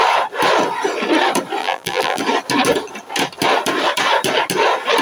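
Upturned plastic bowls being slid and shuffled across a wooden tabletop, scraping, with many quick irregular knocks and clatters.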